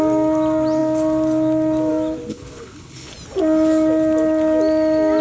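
A horn sounding the deer-calling signal that summons the deer to feed: one long held note that stops about two seconds in, then, after a pause of about a second, the same note held long again.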